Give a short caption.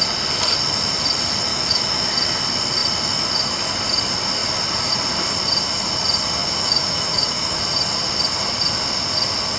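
Night chorus of crickets.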